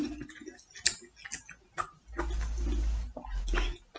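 A person drinking beer from an aluminium can: a short loud sound right at the start, a few light clicks, then about a second and a half of soft gulping and swallowing noise.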